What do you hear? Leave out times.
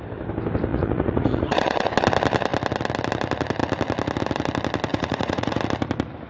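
Bursts of rapid automatic fire from an AH-1Z Viper attack helicopter's 20 mm three-barrel rotary cannon.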